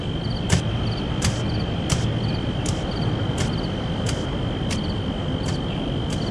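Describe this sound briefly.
Night ambience of crickets.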